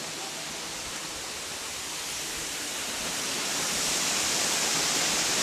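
Russell Falls, a tiered waterfall, giving a steady rush of falling water that grows louder about three and a half seconds in.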